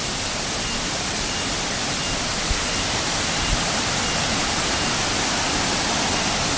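Steady rushing of a waterfall and its rocky stream, an even hiss that grows a little louder, with a couple of low bumps about two and a half and three and a half seconds in.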